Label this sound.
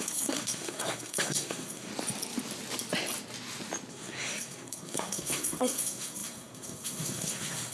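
squeaky toy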